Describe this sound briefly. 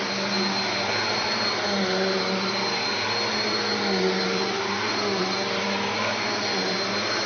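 Bissell upright vacuum cleaner running steadily as it is pushed over carpet: a continuous motor drone with a thin high whine over it.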